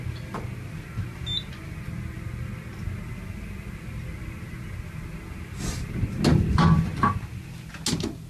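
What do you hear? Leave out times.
Hydraulic elevator car descending with a steady low hum.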